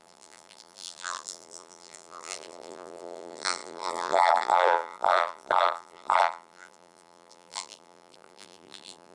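A dog barking: a quick run of about six loud barks in a row around the middle, with a few fainter yips before and after.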